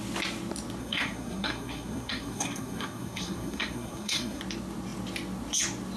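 Light plastic clicks and taps of small Lego pieces being handled on a tabletop, scattered and irregular, a few sharper than the rest, over a steady low hum.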